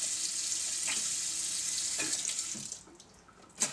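Kitchen tap running water into a stainless steel sink, cutting off about three seconds in. A brief sharp sound follows shortly before the end.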